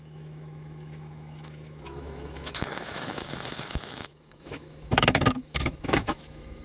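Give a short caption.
Stick (arc) welding a rebar corner joint with a 2.5 mm rod at about 75 amps: the arc crackles and sizzles in several runs, with short breaks between them. A steady low hum and a few knocks come before the welding starts.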